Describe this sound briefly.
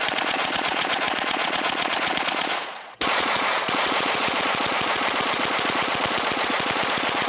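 Tippmann Armory hand-cranked 9mm Gatling gun firing 115 grain full metal jacket rounds in rapid, continuous strings from a 50-round drum.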